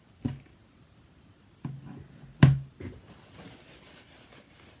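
A few short knocks and taps of craft supplies being handled on a desk cutting mat, the loudest about two and a half seconds in, as a plastic ink pad is set down.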